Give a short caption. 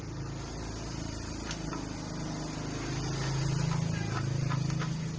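Plastic cable-box cover being fitted onto a generator's control panel.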